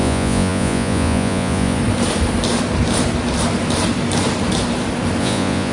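A hand mixing dry flour, baking powder and salt in a bowl: soft, short rustling strokes, about two or three a second, beginning about two seconds in, over a steady low hum.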